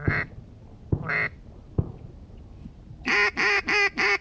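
Duck quacking: two single quacks near the start, then from about three seconds in a fast, even run of loud quacks, about three a second. A few short sharp knocks fall in between.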